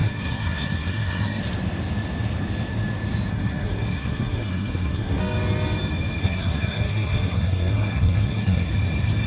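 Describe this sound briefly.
Freight cars rolling through a curve.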